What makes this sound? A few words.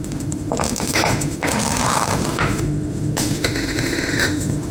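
food packaging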